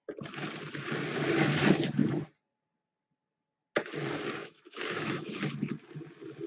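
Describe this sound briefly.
Louet Classic hand-cranked drum carder turning, its toothed drums brushing through wool as fiber is fed in.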